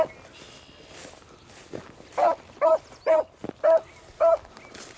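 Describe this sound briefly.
A beagle baying on a rabbit's scent trail.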